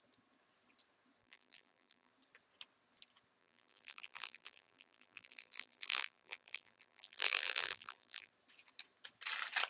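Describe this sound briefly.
Paper wrapping crinkling and rustling as it is unfolded by hand: irregular crackles with several louder bursts of handling.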